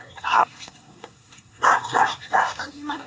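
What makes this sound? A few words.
dog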